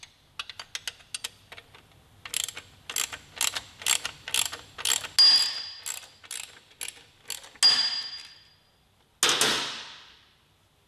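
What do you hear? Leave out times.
Ratchet wrench clicking in runs as the nuts are worked off the rear shock's mounting bolts, with two sharp metallic clinks that ring on briefly.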